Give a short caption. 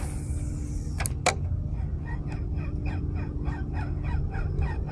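Fishing reel being cranked to retrieve a lure.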